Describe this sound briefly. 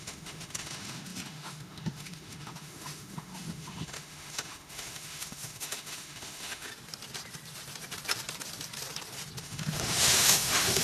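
Dry straw rustling and crackling as bundles are handled and packed into a bamboo frame, with scattered light knocks and clicks.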